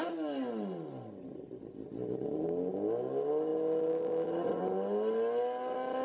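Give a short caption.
Kawasaki Z800's inline-four engine revving through a Lextek XP13C aftermarket silencer.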